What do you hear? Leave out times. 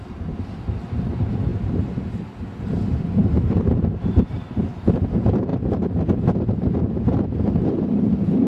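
Wind buffeting the camcorder microphone high on a tower lookout gallery.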